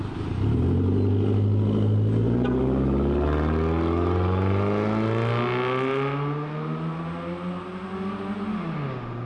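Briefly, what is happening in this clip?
Car engines passing at speed.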